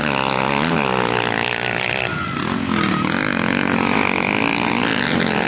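Motocross bikes' engines revving, the pitch rising and falling as the riders work the throttle through the corners. The sound dips briefly about two and a half seconds in, then picks up again.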